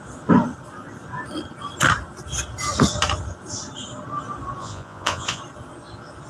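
Scattered light clicks and taps of small objects handled at close range, with sharper knocks about one and a half seconds in and again about two and a half seconds in.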